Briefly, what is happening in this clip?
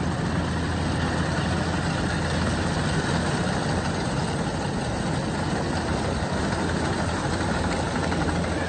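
Kubota DC-105X combine harvester running at work: a steady, loud low diesel drone under a dense clatter of the threshing and cutting machinery.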